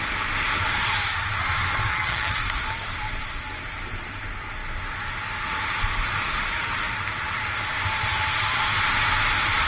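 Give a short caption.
Steady rushing hiss of riding downhill through fresh snow at speed, with wind rumbling on the camera's microphone.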